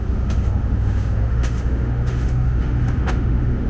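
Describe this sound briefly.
Steady low rumble of road traffic, with a few faint scattered clicks.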